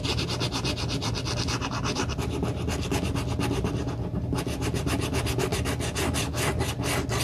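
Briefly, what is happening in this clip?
A small square of sandpaper rubbed by hand along the edge of a leather-and-canvas wallet, sanding down the worn, damaged edge before it is re-coated. A few light handling knocks come first.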